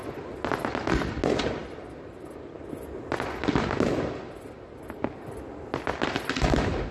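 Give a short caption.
Aerial fireworks display: shells bursting one after another, dozens of sharp bangs at irregular intervals.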